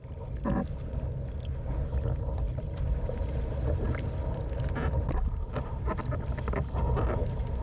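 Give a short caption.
Windsurfing under sail: wind rumbling on a boom-mounted camera's microphone and water rushing and splashing past the board, with irregular splashes.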